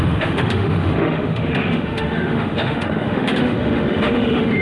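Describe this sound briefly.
Steady running of a small engine, with scattered light clicks and taps of tools and metal parts.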